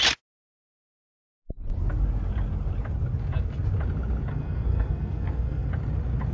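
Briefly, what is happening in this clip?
Kenworth T680 semi-truck's engine and road noise heard inside the cab.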